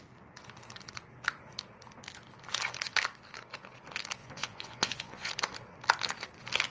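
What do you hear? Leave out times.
Foil wrapper of a Pokémon booster pack crinkling and tearing as it is opened by hand, in several bursts of crackling with short pauses between.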